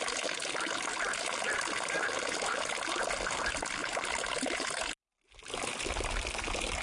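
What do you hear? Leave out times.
Water running steadily with a dense, trickling rush.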